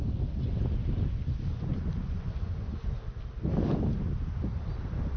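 Wind buffeting the microphone outdoors: a continuous low rumble, with a brief louder rush about three and a half seconds in.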